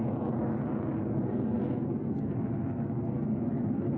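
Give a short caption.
Lockheed Martin F-22 Raptor in flight.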